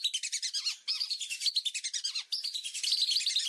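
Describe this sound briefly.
A flock of whistling ducks calling: dense, overlapping high whistled chirps, almost unbroken.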